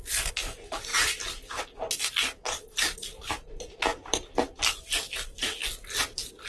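Close-miked chewing of a mouthful of food: wet, smacking clicks that come steadily at about four a second.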